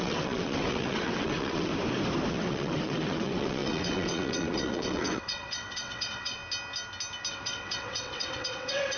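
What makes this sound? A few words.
steam train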